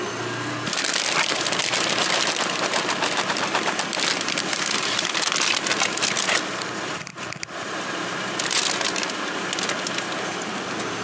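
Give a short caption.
A car tyre rolling slowly over crunchy things on asphalt, crackling and crunching in long stretches, with the car's engine idling underneath.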